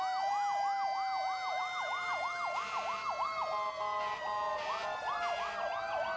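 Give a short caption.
Several fire truck sirens sounding at once as the engines pass. Long wails slowly fall in pitch and repeatedly climb back up, overlapping each other.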